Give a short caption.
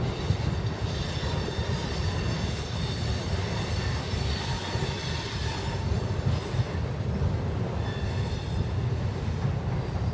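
A freight train of enclosed autorack cars rolling past at steady speed: a continuous rumble of steel wheels on the rails, with high-pitched wheel squeal that comes and goes. Strong wind buffets the microphone.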